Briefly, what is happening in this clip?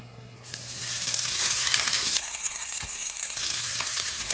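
Hot oil sizzling in a frying pan.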